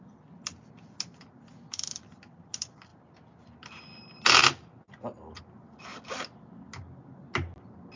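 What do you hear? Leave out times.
Cordless drill-driver running in a few short bursts as it drives the screws of an electric unicycle's pedal hanger.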